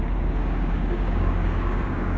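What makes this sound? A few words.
heavy machinery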